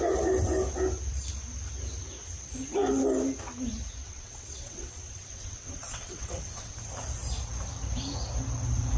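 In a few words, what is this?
dog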